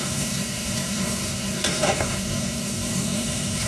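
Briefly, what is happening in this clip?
Chicken masala sizzling in a kadai while a steel spoon stirs it.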